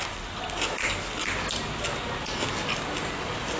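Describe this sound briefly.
Someone chewing green papaya salad, with scattered light clicks of a utensil against a clear plastic bowl.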